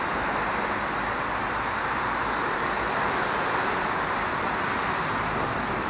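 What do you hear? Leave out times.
Steady traffic noise heard from a motorcycle riding slowly in dense city traffic: the engines of the surrounding motorcycles and vehicles blend into an even rumble.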